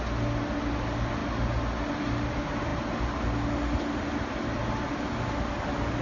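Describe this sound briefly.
MTR East Rail Line MLR electric multiple unit standing at the platform, its onboard equipment giving a steady low hum.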